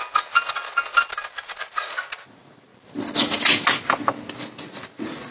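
Permanent marker squeaking and scratching across paper as letters are written, stopping after about two and a half seconds. Then a sheet of paper rustles as it is picked up and handled, loudest just over half a second into the rustling.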